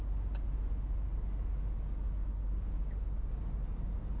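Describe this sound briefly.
Steady low rumble of a Scania S450 lorry's 13-litre straight-six diesel, with tyre and road noise, heard from inside the cab while cruising.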